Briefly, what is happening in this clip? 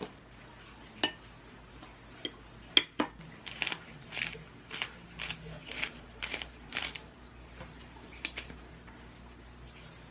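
Hand pepper grinder being twisted over a raw beef steak.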